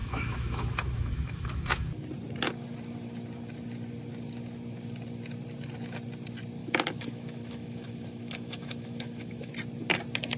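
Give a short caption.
Scattered small metallic clicks and clinks of a socket and bolts being handled while the ignition coil fasteners on a Honda CR-V engine are loosened by hand, over a steady low hum.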